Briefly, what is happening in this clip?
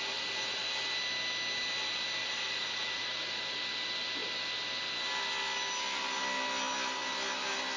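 SawStop cabinet table saw running at full speed.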